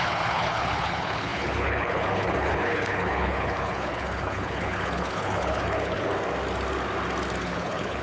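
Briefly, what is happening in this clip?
Twin Pratt & Whitney R-1830 radial engines of a Douglas C-47A Skytrain (DC-3) running at takeoff power, propellers and engines making a loud, steady roar through the takeoff run.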